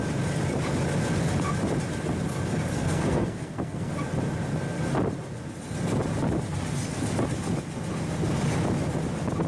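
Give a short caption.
Sri Lanka Railways Class M10 diesel locomotive running along the line, its steady running noise mixed with scattered clicks of the wheels over the track.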